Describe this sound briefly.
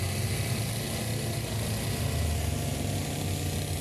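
Gas chainsaws running and cutting into logs for carving, the engine pitch rising and falling as the throttle is worked.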